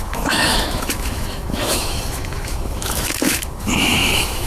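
Gloved hands scooping and pushing compost mix from a flexible plastic tub into a black plastic bucket: irregular rustling and scraping, with a sharper knock a little after three seconds in.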